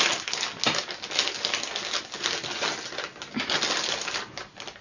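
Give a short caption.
Foil blind-bag wrapper of a Funko Mystery Mini figure crinkling as it is pulled open by hand.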